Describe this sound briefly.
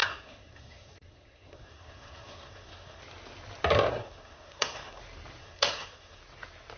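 Chicken and pumpkin sizzling in a frying pan.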